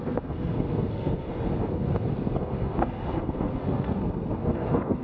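Wind rushing over a helmet-mounted microphone on a moving motorcycle, with engine and road noise beneath it. A few short buffets of wind break through.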